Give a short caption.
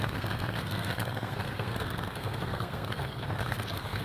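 Off-road vehicle engine running steadily under way, a constant low drone, with wind noise on the microphone.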